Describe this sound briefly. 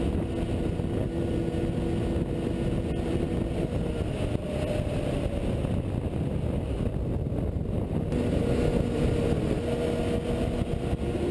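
Snowmobile engine running at a steady high pitch while skimming across snow and open water.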